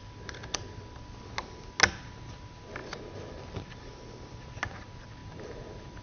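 About half a dozen faint, irregular clicks and ticks from a hex driver and M5 screw working against a plastic bracket ear and the metal carriage while the screw is being threaded, the loudest about one and a half seconds in. Between them, near silence with a faint steady tone.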